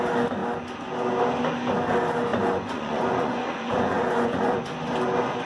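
Alba 4S metal shaper running under cut, its ram stroking back and forth about once a second as the tool planes a metal workpiece held in the vise. A steady mechanical hum rises and falls with each stroke.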